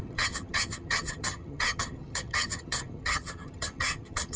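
Hip-hop beat without vocals: crisp, hissy percussive hits, about five a second in an uneven pattern, over a steady low rumble.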